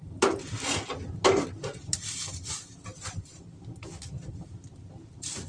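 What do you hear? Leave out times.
Irregular scrapes and knocks of hand plastering work, with a trowel working plaster, over a low steady hum.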